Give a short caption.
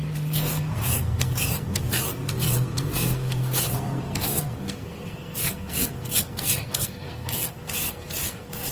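Toothed julienne peeler scraping down a cucumber, shredding it into thin strips.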